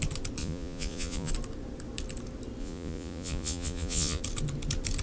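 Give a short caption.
Typing on a computer keyboard: quick runs of keystrokes with a few brief pauses.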